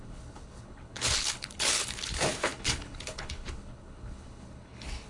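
Trading cards and foil card-pack wrappers being handled: a few short rustling sounds in quick succession about one and a half seconds in, and one faint one later.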